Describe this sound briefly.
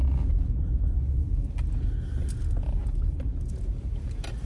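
Low rumble of a car heard from inside the cabin as it pulls in to park, easing off gradually.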